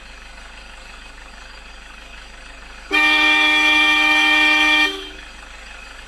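A vehicle horn sounded in one steady blast of about two seconds, starting about two and a half seconds in and cutting off sharply, over a low steady hum.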